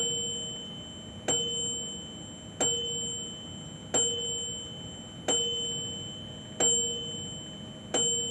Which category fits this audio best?
Sound effects > Objects / House appliances